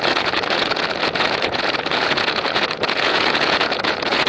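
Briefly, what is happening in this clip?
Steady wind rush and riding noise on an action camera's microphone while moving along, with no clear engine note.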